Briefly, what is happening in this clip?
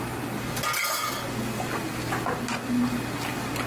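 Orange plastic ladle stirring noodles through a pan of simmering broth, knocking and scraping against the metal pan in scattered clicks.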